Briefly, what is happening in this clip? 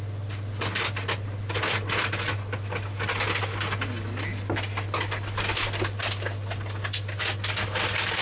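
Handling noise from a soundbar's circuit board and its metal shield being held and turned over by hand.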